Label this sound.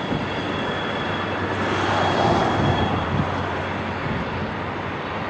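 river and train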